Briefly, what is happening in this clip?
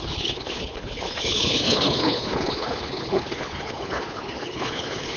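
Tamiya Konghead RC truck driving: its electric motor whines up and down with the throttle over a steady rumble of tyres and drivetrain on the ground.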